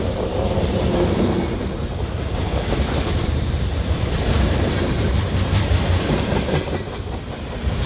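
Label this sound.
freight train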